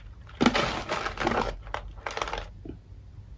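A packet of cloves crinkling as it is opened and handled, in two rustling spells, followed by a light click near the end.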